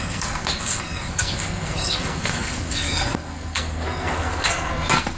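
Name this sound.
tin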